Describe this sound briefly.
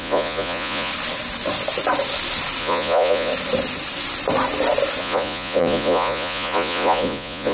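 Diced vegetables sizzling in oil in a non-stick frying pan while a wooden spatula stirs them, with many short scrapes and knocks of the spatula against the pan.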